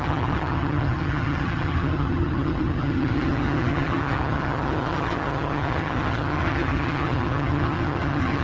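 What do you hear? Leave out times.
City street and traffic noise heard on the move: a loud steady low rumble under a steady hum.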